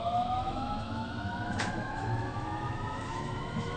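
Mitsubishi IGBT VVVF inverter and traction motors of a JR West 223 series 2000 electric train whining, several tones rising slowly together in pitch as the train accelerates, over a low running rumble. A sharp click about two seconds in.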